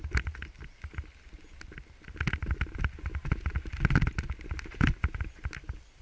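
Mountain bike descending a rough dirt trail: dense, irregular rattling and clattering of the bike over bumps and roots, over a low rumble of wind on a helmet-mounted camera. The clatter grows louder and busier about halfway through.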